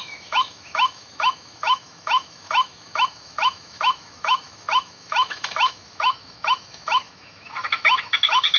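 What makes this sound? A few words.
waterhen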